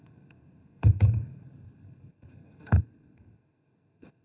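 Two dull knocks about two seconds apart, the first about a second in and a little drawn out, with a few faint clicks near the end.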